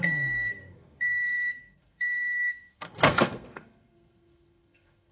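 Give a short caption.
Microwave oven running with a steady hum that winds down as it stops.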